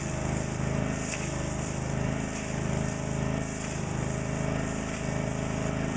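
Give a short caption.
Honda petrol engine of a log-rounding machine running steadily under load while its rotary cutter head mills a log in a rough cylindering pass.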